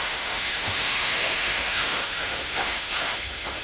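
Milk poured into a hot pan of butter-and-flour roux, hissing and sizzling steadily as it hits the pan, easing slightly near the end.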